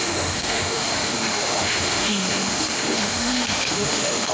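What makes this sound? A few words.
insects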